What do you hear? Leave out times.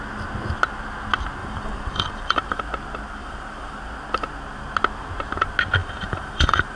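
Scattered light clicks and taps at irregular intervals.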